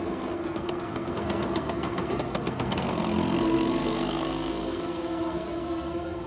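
Soft sustained chords of a film score, the held notes shifting to a new chord about halfway through, over street ambience. A quick run of light clicks sounds during the first three seconds.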